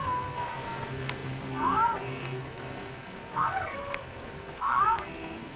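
A baby's high-pitched vocal squeals: one long falling whine, then three short rising-and-falling squeals about a second and a half apart.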